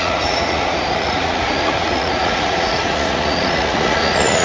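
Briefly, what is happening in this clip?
Diesel-hauled passenger train approaching and running across a viaduct, its rumble growing steadily louder.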